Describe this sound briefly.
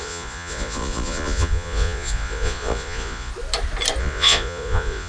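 Scattered clicks and light knocks over a low rumble.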